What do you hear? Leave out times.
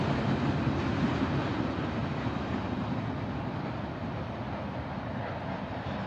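Freight train of tank cars, covered hoppers and boxcars rolling past on the rails with a steady rumble of wheels on track.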